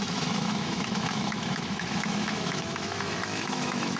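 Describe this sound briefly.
Go-kart engine running steadily as a kart passes.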